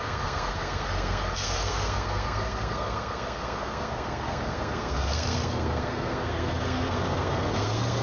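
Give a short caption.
Heavy trucks driving slowly past, their engines running steadily.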